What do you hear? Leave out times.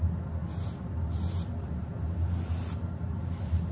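Household broom with plastic bristles sweeping a stone-tile floor: about six short, uneven swishes over a steady low hum.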